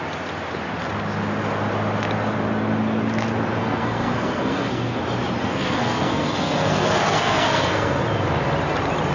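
A motor vehicle running nearby over a steady rush of traffic noise, with a low hum that starts about half a second in and grows louder near the end.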